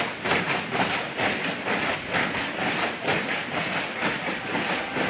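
A squad of cadets marching in step on wet concrete, their boots striking together about twice a second.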